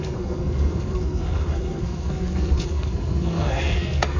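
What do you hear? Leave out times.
Steady low rumble of wind and road noise on a bicycle-mounted camera during a slow climb.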